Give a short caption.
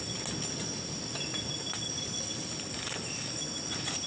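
A kitchen knife cutting through long beans onto a wooden board: scattered sharp taps.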